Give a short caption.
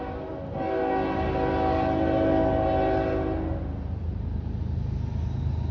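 Freight diesel locomotive's air horn sounding a chord in a series of about nine blasts, long and short, growing louder as the train approaches.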